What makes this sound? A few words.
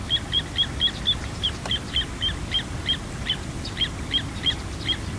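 animal call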